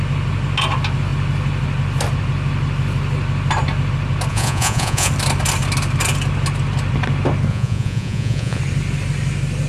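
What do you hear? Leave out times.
Tow truck engine idling steadily.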